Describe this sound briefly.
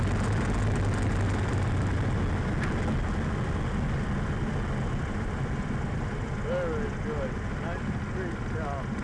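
Open-cockpit biplane's piston engine and propeller running at low power as the plane rolls along the runway, with wind rushing over the cockpit.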